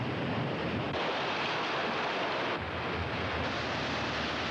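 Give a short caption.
Loud steady rush of sea water and wind, its character shifting at several cuts.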